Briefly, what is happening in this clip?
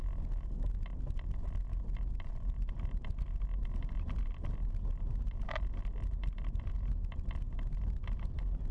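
Car driving on a dirt road, heard from inside the cabin: a steady low rumble of tyres and engine.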